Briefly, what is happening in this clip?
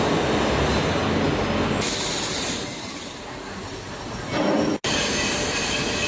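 Steady din of foundry machinery, broken by two abrupt cuts, with several steady whining tones over a constant rushing noise.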